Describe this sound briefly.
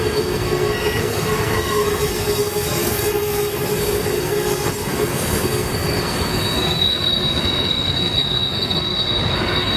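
Freight cars rolling past on a tight curve, their wheel flanges squealing in steady high-pitched tones over the continuous rumble of steel wheels on rail.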